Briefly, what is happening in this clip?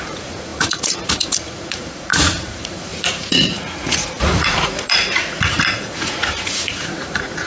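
Irregular light clicks and metallic taps from small hand tools working on a TV power-supply circuit board while a wire jumper is taken off it.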